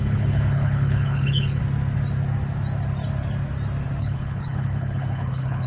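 Steady low rumble of distant traffic, with faint, short high bird chirps scattered through it and a constant high-pitched hiss.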